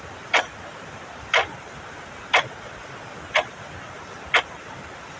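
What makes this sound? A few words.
clock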